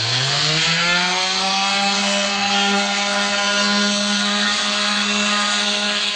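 Electric random-orbit palm sander starting up, its whine rising over about a second to a steady pitch, then running steadily as it sands the edge of a maple board with 80-grit paper.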